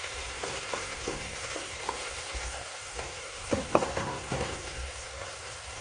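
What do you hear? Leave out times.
Chopped onions frying in hot oil in a pan: a steady sizzle.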